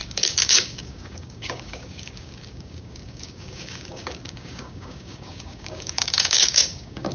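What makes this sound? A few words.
Velcro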